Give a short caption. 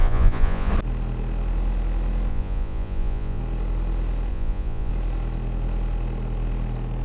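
Honda Civic EG's swapped-in GSR (B18C) 1.8-litre DOHC VTEC four-cylinder, heard from inside the cabin on a full-throttle pull.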